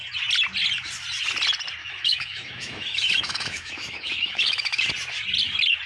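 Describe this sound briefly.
Caged flock of budgerigars chirping and chattering.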